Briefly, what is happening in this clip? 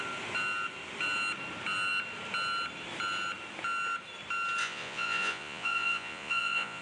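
Heavy demolition machinery running.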